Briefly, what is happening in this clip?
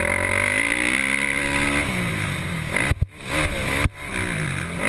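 Motocross dirt bike engine, heard from on board, revving up and down through the gears as it is ridden hard around the track. The sound dips sharply many times as the throttle is chopped.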